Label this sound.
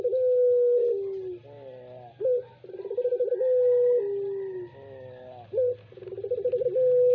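dove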